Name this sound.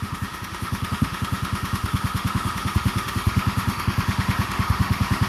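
small engine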